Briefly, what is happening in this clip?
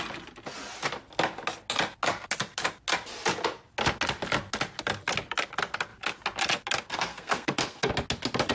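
Makeup containers (glass foundation bottles, plastic caps, sticks and compacts) clicking and clacking as they are picked up and set into clear plastic organizer bins.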